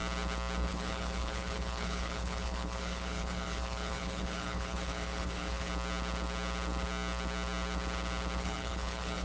INTERFERENCE, LOST SIGNAL, STATIC 02
Static produced from pointing a vintage dynamic microphone to a laptop's AC adapter while plugged to the mains.
Microphone: AIWA DM-65
SESFX ID: 645319.
fuzz, noise, static